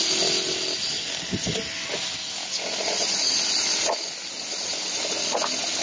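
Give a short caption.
A cordless drill spinning a small grinding bit against a brass knife-handle fitting, with a few sharp knocks.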